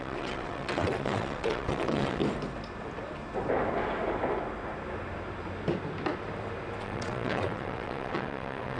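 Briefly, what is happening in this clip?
Heavy crawler excavator running, its diesel engine a steady drone.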